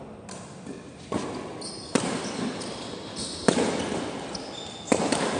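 Badminton rackets hitting the shuttlecock in a rally, about five sharp strikes a second or so apart, each ringing on in the echo of a large hall.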